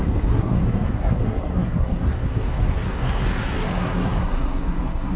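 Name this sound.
car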